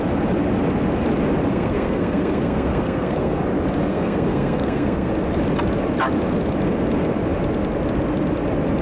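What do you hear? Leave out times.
Steady engine and road noise inside a moving vehicle's cabin.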